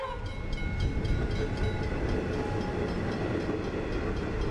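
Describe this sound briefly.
A train passing close by with a heavy, uneven rumble.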